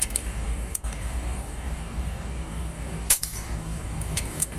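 PCP air rifle firing one lead slug about three seconds in: a single sharp crack. Light clicks near the start and near the end, with a weaker click about a second in.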